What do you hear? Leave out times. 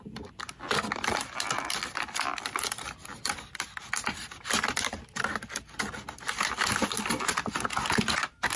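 Hands opening the plastic blister packaging of a Tech Deck fingerboard ramp set and handling its plastic parts: a dense run of clicking and rustling, in several spells with short pauses.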